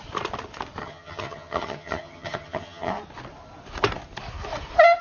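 Corrugated plastic sheets and a plastic bucket handled during assembly: scattered clicks, taps and rustling. Near the end there is one short pitched call, the loudest sound.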